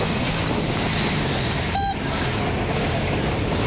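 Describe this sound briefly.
Motorcycle riding in traffic: its engine running under a steady rush of wind and road noise.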